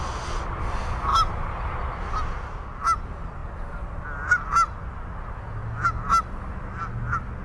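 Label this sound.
geese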